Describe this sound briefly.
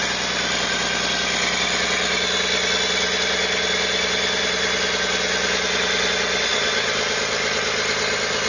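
Komatsu PC200 excavator's turbocharged six-cylinder diesel engine running steadily on a test run just after an overhaul, with its rocker cover off and the valve train exposed.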